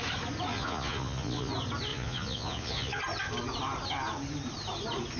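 Chickens clucking as they peck at grain, over a steady run of quick, high, falling chirps. A couple of louder, sharper sounds stand out about three seconds in.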